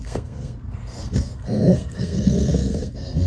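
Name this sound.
dog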